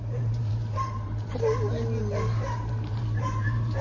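A dog whining and yipping faintly in short pitched calls, the clearest about halfway through, over a steady low hum.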